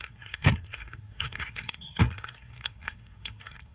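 Wrapped candy bars being handled and restacked: crinkling wrappers and light clicks, with two louder knocks about a second and a half apart as bars are set down on the stack.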